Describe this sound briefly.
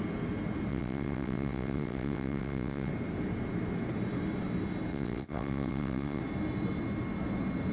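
Steady cabin noise of a Boeing 787-8 in flight on approach: the rumble of its General Electric GEnx-1B engines and airflow.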